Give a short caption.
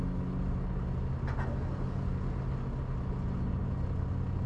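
Diesel truck engine idling steadily.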